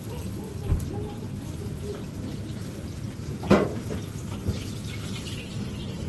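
Steady rushing kitchen noise from the tempura counter, with two sharp clacks, the louder about three and a half seconds in.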